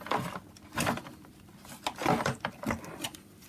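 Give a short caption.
Scattered light knocks and rustles of hands and a screwdriver moving among the tubing and plastic housing of an opened steam vacuum cleaner.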